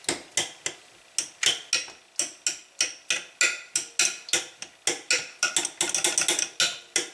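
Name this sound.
mixing bowl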